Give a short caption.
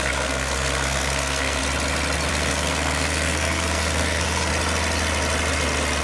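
Diesel engine of a 1955 Caterpillar No.6 Traxcavator crawler loader running steadily under load as it pushes earth with its bucket.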